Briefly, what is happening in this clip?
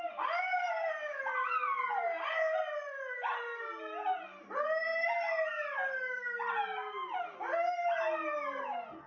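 A man and a brown poodle howling together: a long run of drawn-out howls, each falling in pitch, following one another and overlapping with barely a break.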